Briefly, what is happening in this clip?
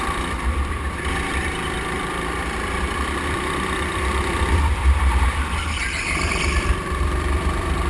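Go-kart running at speed on an indoor track, its motor droning steadily.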